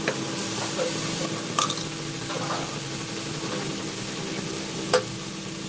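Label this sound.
frying pan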